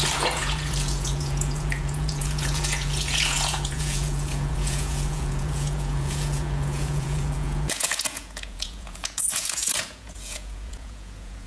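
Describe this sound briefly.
Water sloshing and splashing as clothes are hand-washed and rubbed in a plastic basin of soapy water, over a steady low hum.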